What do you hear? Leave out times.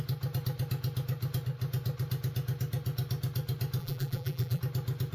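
Suzuki DR125's single-cylinder four-stroke engine idling steadily with a slow, even beat.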